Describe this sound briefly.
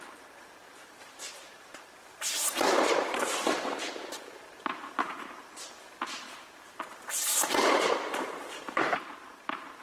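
Tennis ball struck by rackets in an echoing indoor hall.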